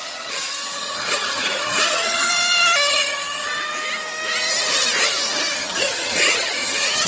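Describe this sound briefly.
Several 1/8-scale electric RC on-road race cars lapping the track together, their brushless motors whining. The overlapping whines rise and fall in pitch as the cars accelerate down the straights and brake into the corners.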